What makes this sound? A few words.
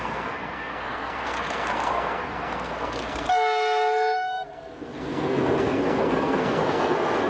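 train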